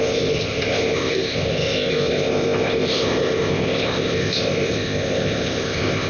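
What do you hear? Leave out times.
Ski-Doo Summit X 800R E-TEC two-stroke twin snowmobile engine running on light, varying throttle, its pitch rising and falling.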